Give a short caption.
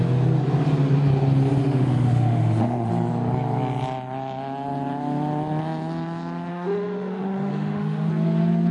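Sports car engine running hard at high revs, its pitch climbing under acceleration and dropping back on lifts and gear changes several times.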